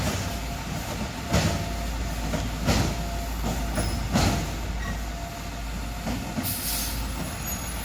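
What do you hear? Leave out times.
Automated side-loading recycling truck at work: its diesel engine runs steadily, broken by sharp knocks and bangs, a rising hydraulic whine and a short air-brake hiss as it stops and its arm lifts a recycling cart.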